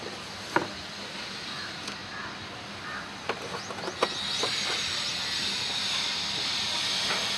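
Light clicks and knocks of surveying gear being handled: a sharp one about half a second in and a cluster near the middle. About halfway through, a steady high hiss sets in and holds.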